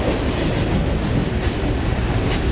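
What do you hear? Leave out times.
Double-stack container train's cars rolling past steadily: a loud, continuous rush of steel wheels on rail, broken by scattered clicks and knocks.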